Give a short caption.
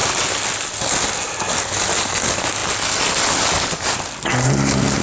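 Plastic bubble wrap being pulled apart and unwrapped by hand, crinkling and rustling.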